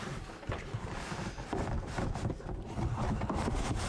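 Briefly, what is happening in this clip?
A cardboard computer-case box scraping and rustling as it is slid up and off the styrofoam end caps packed around the case.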